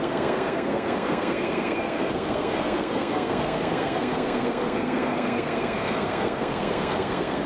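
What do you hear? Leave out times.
R42 subway train running into the station alongside the platform, with a steady rumble of wheels on rail.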